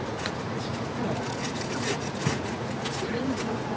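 Indistinct background talk with scattered light clicks and clatter over a steady hiss.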